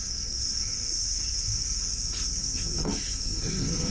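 Crickets chirping in a steady high-pitched chorus, with a single short knock about three seconds in.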